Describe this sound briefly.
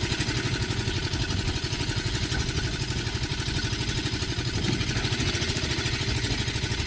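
Engine of a motorised outrigger fishing boat (bangka) running steadily under way, with a fast, even firing pulse, over the hiss of wind and spray.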